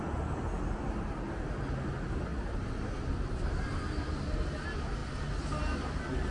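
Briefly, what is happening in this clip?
Street ambience dominated by a steady low rumble of road traffic.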